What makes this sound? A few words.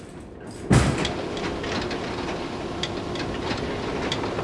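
mechanical rumble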